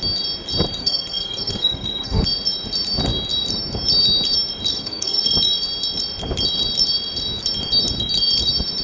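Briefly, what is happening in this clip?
Wind chimes ringing continuously, many high tones struck again and again, over a low gusting rumble.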